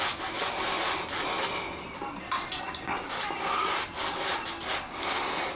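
A two-band silvertip badger shaving brush working lather over the face and stubble, giving a soft, continuous rubbing and brushing. A couple of light clicks come a little under halfway through.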